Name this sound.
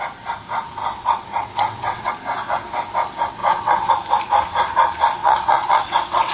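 model locomotive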